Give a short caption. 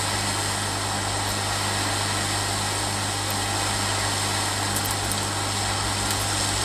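Hot air rework station blowing steadily onto the circuit board, a constant rush of air over a low hum, as it heats the capacitors off the board for removal.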